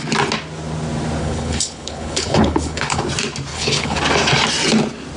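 Scattered light clicks and taps of makeup tools and containers being handled, including a flat eyeshadow brush.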